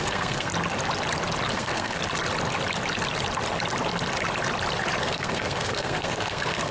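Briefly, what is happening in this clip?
Aquarium water bubbling and trickling steadily as the tank's aeration runs, a continuous patter of small splashes at the surface.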